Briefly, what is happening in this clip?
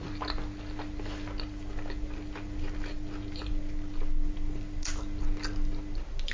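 Close-up eating sounds of a person biting into and chewing battered cod bites: crisp batter crunching and mouth sounds.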